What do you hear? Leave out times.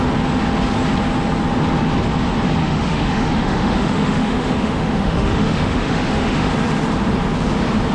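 Heavy farm harvest machinery running steadily through a soybean harvest: a constant low drone with a steady high whine on top.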